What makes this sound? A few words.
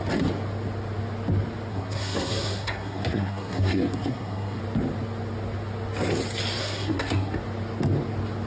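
bread tin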